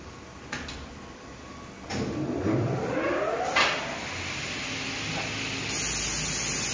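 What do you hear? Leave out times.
Semi-automatic 450 mm aluminium cutting saw: a few clicks.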